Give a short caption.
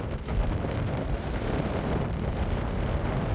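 Storm wind gusting hard on the microphone in a loud, uneven rumble, with the steady jet noise of a twin-engine widebody airliner on final approach underneath.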